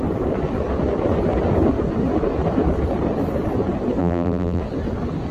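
Wind buffeting the microphone on an open beach: a loud, low, gusty rumble with no steady pitch, easing slightly near the end.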